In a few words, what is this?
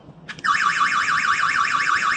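alarm siren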